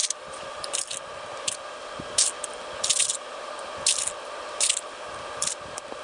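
Repeated short scraping strokes, about one every half second to a second, as a stick or spatula scrapes the last thick liquid silicone rubber out of a mixing container.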